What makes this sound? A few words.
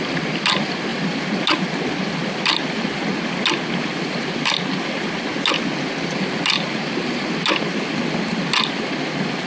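ticking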